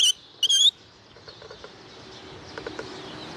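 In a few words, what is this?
lens attachment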